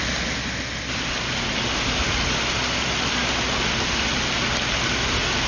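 Pond fountain jets spraying and splashing back onto the water: a steady rushing hiss, a little louder from about half a second in.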